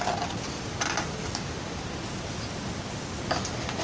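Page of a picture book being turned by hand: a few faint, short paper rustles and soft clicks, about a second in and again near the end.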